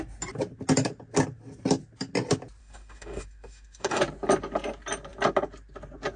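Irregular metallic clicks and clinks of nuts, washers and cable lugs being handled and fitted onto battery terminal studs, with a short pause a little past halfway.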